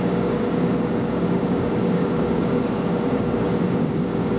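Steady mechanical drone of running machinery: a constant hum with a couple of held tones and no distinct events.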